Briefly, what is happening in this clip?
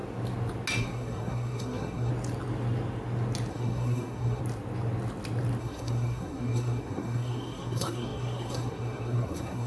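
Close-up eating sounds of a meal of rice and chicken dopiaza eaten by hand: small wet squishes, clicks and chewing as curry and rice are mixed with the fingers and a chicken leg is bitten.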